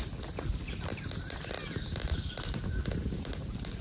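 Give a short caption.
Small wood campfire crackling with many irregular sharp snaps and a low rumble underneath, as a pot of stew simmers over the flames.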